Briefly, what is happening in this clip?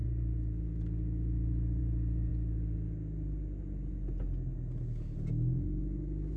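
Honda Civic's engine and road noise as the car pulls away and drives, heard from inside the car.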